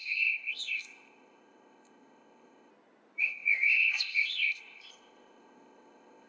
Sound of a blackbird singing in my yard, the sound of my cat who meows on the rooftop, the distant noise of people entering the building, sound of dual-tone siren away. Zoom H4N + ME66 Shotgun
Île-de-France, France métropolitaine, France